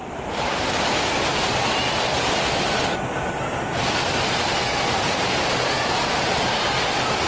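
Steady rush of water and echoing din of an indoor water park, with water pouring from slides and fountains into the pool. The hiss dulls briefly at the start and again about two and a half seconds in.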